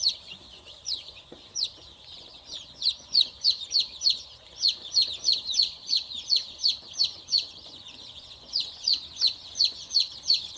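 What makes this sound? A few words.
chicks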